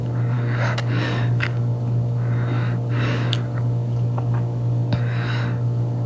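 A person breathing softly close to the microphone: four faint breaths, one every second or two, over a steady low hum.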